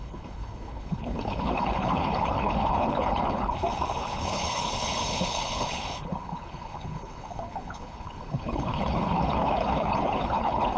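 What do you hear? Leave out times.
Scuba diver breathing through a regulator underwater: long bubbling exhales alternate with hissing inhales, about two full breaths.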